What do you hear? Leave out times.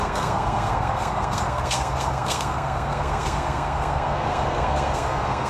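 Steady rumble of motorway traffic.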